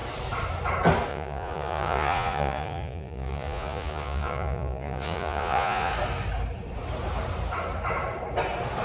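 A man's exertion breathing, soft inhales and exhales swelling and fading every second or two in time with the repetitions of a strength exercise, with one short click about a second in.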